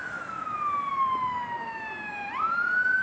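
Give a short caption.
Emergency vehicle siren sounding in slow wail, long rising and falling sweeps.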